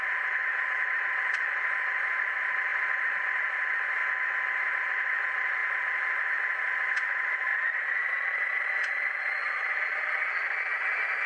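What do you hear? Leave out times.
Simulated diesel locomotive engine from an ESU LokSound Select sound decoder, played through a tiny 14 x 25 mm speaker, so the sound is thin and tinny. It runs steadily.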